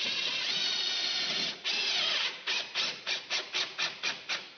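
Cordless drill running up into the underside of a white oak stair platform through its steel frame: a long steady run, a second run that drops in pitch as it loads, then a string of short trigger bursts about four a second.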